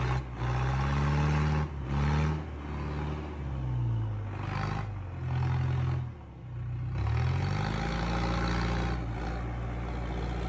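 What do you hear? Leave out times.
Tractor engine running hard under a full load of corn sacks, close to its upright exhaust pipe. Its speed rises and falls again and again as the throttle is worked.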